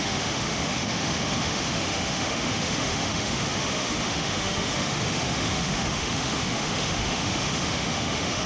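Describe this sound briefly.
Whitewater river rapids rushing and churning over boulders: a steady, loud wash of water.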